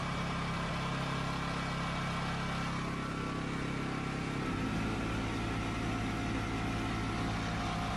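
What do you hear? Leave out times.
Westinghouse WGen9500 generator's 420cc four-stroke engine running steadily.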